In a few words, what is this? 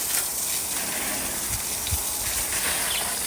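garden hose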